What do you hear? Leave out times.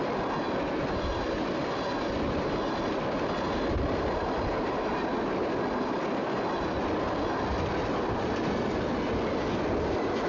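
Freight train cars rolling past close by, a loud, steady rumble of steel wheels on rail.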